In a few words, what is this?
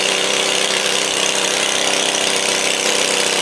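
tractor engine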